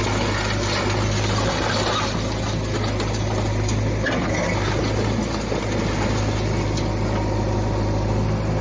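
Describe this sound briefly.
Diesel engine of a JCB 3DX backhoe loader running steadily as its bucket pushes down a concrete house.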